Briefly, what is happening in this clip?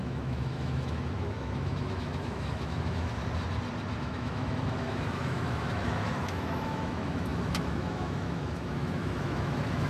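Street traffic.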